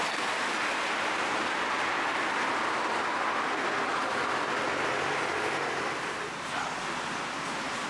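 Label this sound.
road traffic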